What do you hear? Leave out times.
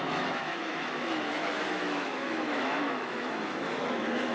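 A field of 410 sprint cars racing on a dirt oval: several open-headered, methanol-burning 410-cubic-inch V8 engines running hard at once. Their overlapping notes rise and fall as the drivers get on and off the throttle.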